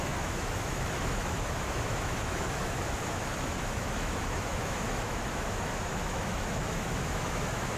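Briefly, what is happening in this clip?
Glacier-fed waterfall rushing through a narrow rock gorge: a steady, loud, unbroken noise of falling water.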